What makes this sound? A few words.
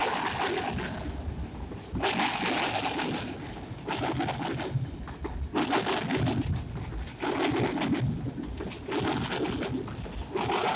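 freight train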